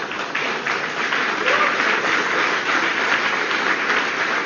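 Audience applauding, a steady patter of many hands that grows a little louder after the first second.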